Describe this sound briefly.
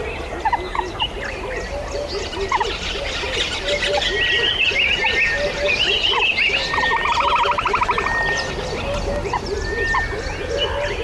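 A chorus of frogs croaking and birds chirping.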